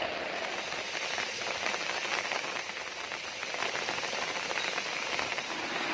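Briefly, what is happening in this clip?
Banana fritters deep-frying in a wok of hot oil.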